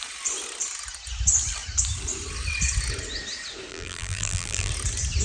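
Gusts of wind buffeting the microphone in uneven low rumbles starting about a second in, with small birds chirping and whistling.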